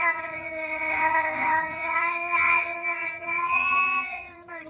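A domestic cat's long, drawn-out yowl held on one steady pitch, sliding down in pitch and fading near the end.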